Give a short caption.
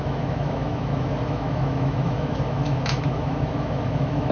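Steady low room hum.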